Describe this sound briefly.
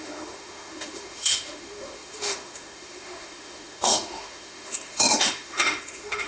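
Steel ladle clinking against a stainless steel pot.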